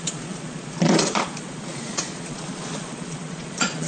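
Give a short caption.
Scattered small metallic clicks and clinks of parts and tools being handled on a motorcycle engine.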